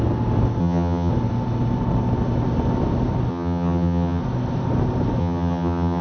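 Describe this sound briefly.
Motorcycle engine running steadily at cruising speed.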